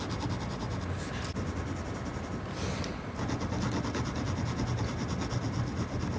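A blue coloured pencil scratching faintly on textured paper in quick, even back-and-forth shading strokes, several a second, with a brief pause about halfway.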